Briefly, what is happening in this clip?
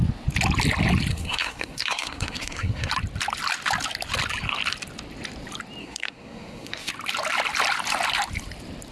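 Shallow river water splashing and sloshing as a hand stirs, rubs and lifts stones on the riverbed, with a few light clicks of stone.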